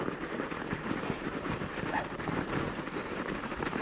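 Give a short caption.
Mountain bike riding over packed, rutted snow. The knobby tyres crunch and the bike rattles in a dense, continuous crackle, with occasional sharper knocks from bumps.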